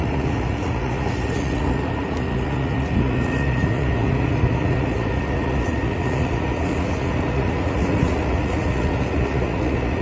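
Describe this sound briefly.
Commercial dough mixer running steadily, its motor humming with a steady high tone as the kneading arm churns flour and water in a steel bowl.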